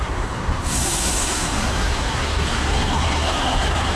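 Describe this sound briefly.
City street traffic.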